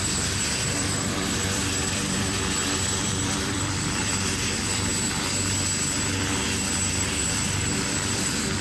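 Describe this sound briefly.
Helicopter running steadily, a constant low drone with a hiss over it.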